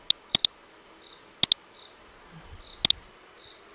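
Sharp clicks from a computer mouse and keyboard in use: seven clicks, most of them in quick pairs, over a faint steady high whine.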